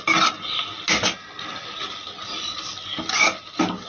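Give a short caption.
Steel spatula stirring a moist grated-beetroot mixture in a non-stick kadai, scraping and knocking against the pan at irregular moments, about eight strokes in all.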